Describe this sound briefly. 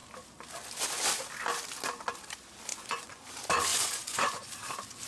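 Folding camp table being set up.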